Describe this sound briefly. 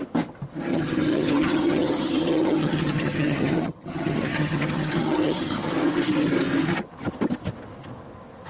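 Small electric motor of an OO9 narrow-gauge model locomotive running with a light whine and wheel noise on the track.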